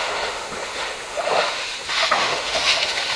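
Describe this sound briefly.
African elephants bathing and drinking in a waterhole.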